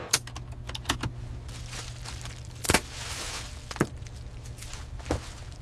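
Workshop handling sounds: a handful of sharp clicks and taps, the loudest about two and a half seconds in, with brief rustles, over a steady low hum.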